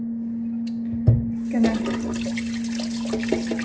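Kitchen tap running water into a metal cezve (Turkish coffee pot), the flow starting about two seconds in after a low thump, over a steady hum.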